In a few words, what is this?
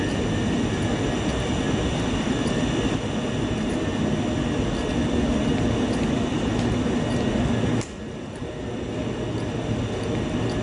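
train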